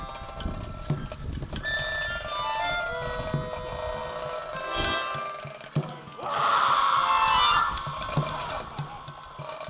Paddonhurst, Bulawayo, Zimbabwe - Coughing at work
Coughing at work due to poor health service delivery. Sound art by Kudzai Chikomo and Owen Maseko recorded at Ko-Maseko Art & Ceramics Studios.
January 2014